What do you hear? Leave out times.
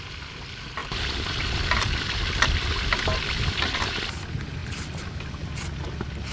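Whole stingray deep-frying in a wok of hot oil.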